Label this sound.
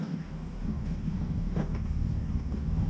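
boat engine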